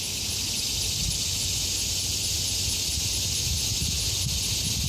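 A chorus of annual (non-periodical) cicadas buzzing in a steady, unbroken high-pitched drone, over a faint low rumble.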